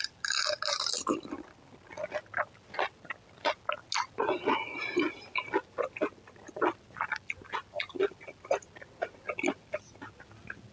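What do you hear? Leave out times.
Close-miked chewing and crunching of pani puri: crisp, hollow fried puris bitten and chewed in a steady run of crackling crunches.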